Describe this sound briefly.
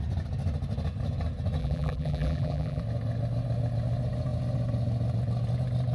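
Cars driving past one after another, engines running low and rising in several revs as each pulls away.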